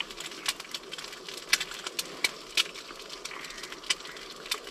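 Burgers sizzling in a frying pan on a gas camping stove: a soft hiss with fat spitting in irregular sharp crackles.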